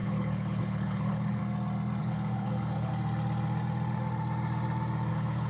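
Car engine idling steadily, a loud, even low hum, with a faint whine slowly rising in pitch partway through.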